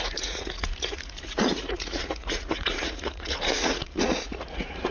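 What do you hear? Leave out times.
Close-miked eating of cooked whole octopus: biting and chewing the tentacles, with dense wet mouth clicks and smacks throughout, over a steady low hum.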